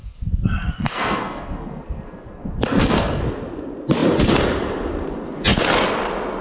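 Rapid buckshot fire from a Stoeger semi-automatic shotgun: six blasts, one about a second in, then two quick pairs and a last one, each followed by a long echo rolling off the tree lines. A hound bays briefly just before the first blast.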